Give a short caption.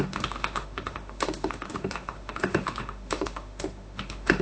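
Typing on a Royal Kludge RK68 65% mechanical keyboard: a fast, irregular patter of key presses. The outer stretches are the modded board, with lubed switches, silicone sound dampening and ABS XDA-profile keycaps.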